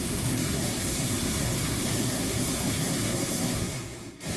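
Hot air balloon's propane burner firing with a loud, steady rushing noise, cutting out for a moment near the end and firing again.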